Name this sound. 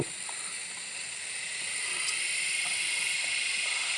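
insects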